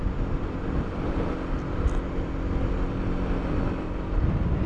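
Aprilia RS 125's four-stroke single-cylinder engine running at a steady cruise under way. The engine note holds steady, then changes about four and a half seconds in.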